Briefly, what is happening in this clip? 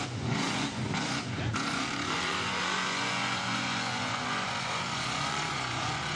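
Lifted Chevy S-10 mud truck's engine revving up and down as the truck churns through deep mud.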